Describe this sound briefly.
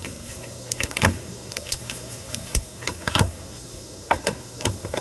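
Ratchet wrench tightening a car battery terminal.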